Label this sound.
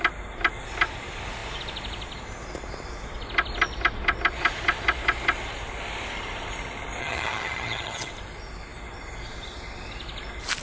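mallet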